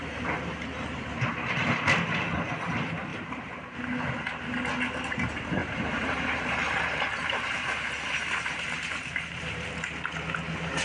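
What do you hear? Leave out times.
Sany crawler excavator's diesel engine running under load, with the clatter and scrape of broken rock as the bucket digs and dumps into a dump truck's steel bed. Several louder rock impacts stand out over the steady engine.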